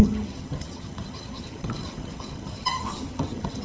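Marker pen writing on a whiteboard: faint scratching strokes, with a brief high squeak from the marker about three seconds in.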